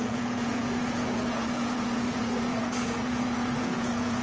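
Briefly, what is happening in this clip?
A steady low hum holding one pitch, over even room noise.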